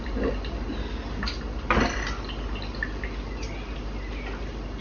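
Thick puff-puff batter worked with a wooden spoon in a bowl: wet slaps and drips as the batter is stirred and lifted, with a sharper knock about two seconds in.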